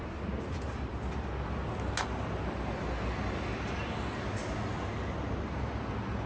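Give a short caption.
Sandstorm wind rushing steadily, with a deep rumble in the low end.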